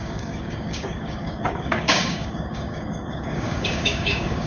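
Steady low rumble of a truck engine running, with a few sharp knocks of heavy wooden timbers being handled, the loudest about two seconds in and a smaller cluster near the end.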